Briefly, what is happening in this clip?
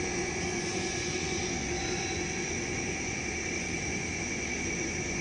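Electric scissor lift's drive motor running steadily as the platform rises with a person on it: a constant machine hum with a few steady tones.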